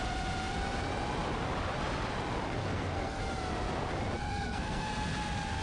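FPV quadcopter's brushless motors whining, heard from the onboard camera, the pitch drifting slightly with throttle, over a steady rush of wind noise.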